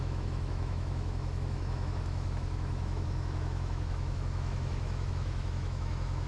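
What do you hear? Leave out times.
Single-engine light aircraft's piston engine idling with the propeller turning, a steady low drone heard from inside the cockpit.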